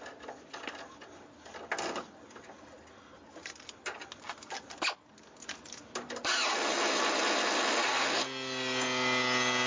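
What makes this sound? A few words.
air compressor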